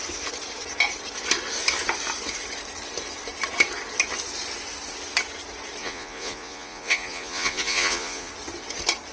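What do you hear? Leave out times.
Mutton sizzling as it fries in oil in a pot, stirred with a spoon that scrapes and knocks against the pot. The stirring comes in two spells.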